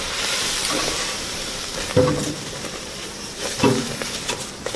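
Butter and mini marshmallows sizzling in a stainless steel pot on a gas stove as a spatula stirs them, with a steady hiss. Two brief, louder pitched sounds come about one and a half and three and a half seconds in.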